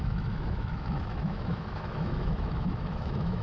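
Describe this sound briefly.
Wind buffeting the microphone out on open water: a steady, uneven low rumble.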